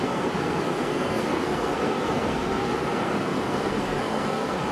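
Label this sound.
fan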